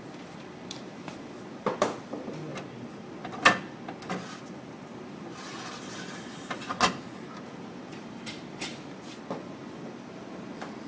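Clicks and knocks of parts being turned, unlatched and handled inside an opened printer's drum assembly. The loudest knock comes a little under four seconds in and another about seven seconds in, with a short scraping slide just before the second.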